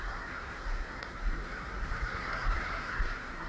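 Small waves washing onto the beach as a steady hiss, with a few low thumps on the microphone.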